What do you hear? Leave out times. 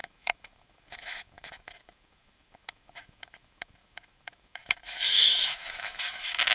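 Close-up handling noise.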